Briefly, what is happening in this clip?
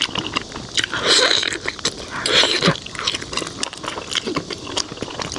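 A person biting and chewing a roasted pig's trotter: a run of small clicking mouth sounds, with a few louder bites.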